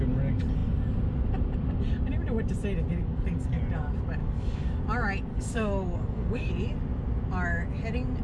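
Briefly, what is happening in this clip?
Steady low road and engine rumble inside the cab of a pickup truck driving at highway speed, with people talking over it.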